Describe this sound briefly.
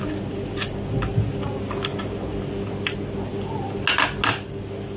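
Small plastic clicks and handling noise from a remote control's coin-cell battery tray being worked out of its slot.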